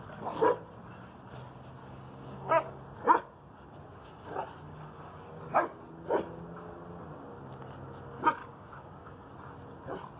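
Dogs barking during rough play: about eight short, sharp barks at irregular intervals, over a steady background rush.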